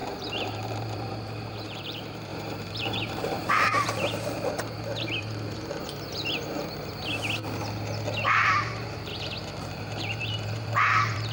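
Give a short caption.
Red fox barking.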